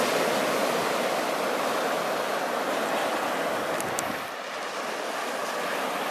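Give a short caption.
Small sea waves breaking and washing up over a flat sandy beach.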